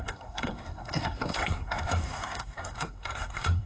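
Plastic wiring-harness connectors and loose cables being handled and plugged together, giving a run of small irregular clicks and rattles, with one sharper click a little before the end.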